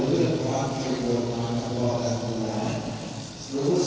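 Indistinct voices talking over a steady low hum, with no clear words, dropping briefly near the end.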